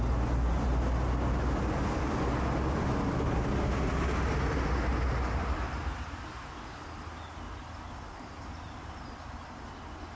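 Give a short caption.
Road traffic noise.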